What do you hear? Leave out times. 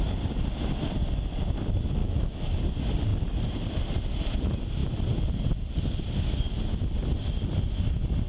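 Double-stack intermodal freight cars rolling past: a steady rumble of steel wheels on rail, with a high steady squeal over it.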